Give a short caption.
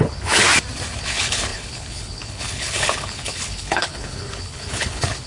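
Scattered clicks, knocks and crinkling from things being handled.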